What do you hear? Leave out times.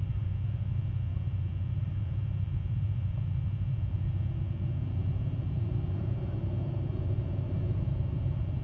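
Steady low rumble with no break.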